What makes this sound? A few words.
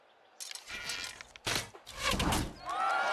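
arrow impact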